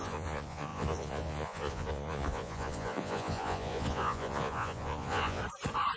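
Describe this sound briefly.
Several leashed dogs panting as they walk, with scattered footfalls and rustling through grass and leaf litter.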